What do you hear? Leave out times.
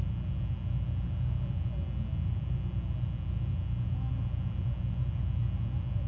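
Steady low rumble picked up by an outdoor wildlife camera's microphone.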